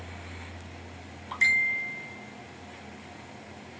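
A single ding about one and a half seconds in, ringing out and fading over about a second, over a steady low hum.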